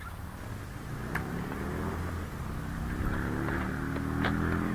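Knobby tyres of a recumbent trike rolling on a dirt and gravel trail: a tread hum builds and grows louder as the trike picks up speed, over a crunchy rolling hiss, with a couple of sharp clicks from stones or the frame.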